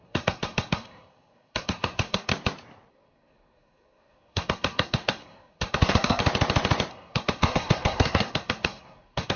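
Automatic gunfire in short bursts: six bursts of rapid shots at about eight to ten shots a second, with a denser, louder burst in the middle. The tail of an earlier blast fades out just before the first burst.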